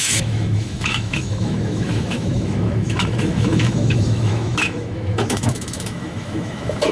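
Tap water running into a bowl for about a second. Then come scattered clinks and knocks of a metal plate being set into a steel wok and a steamer lid being handled, with a quick run of ticks about five seconds in, over a low steady hum.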